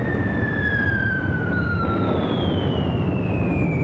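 Whistles of falling bombs: one long tone slides steadily down and fades about two and a half seconds in, while a second, higher whistle starts just before and keeps falling. Beneath them runs a steady, heavy rumble.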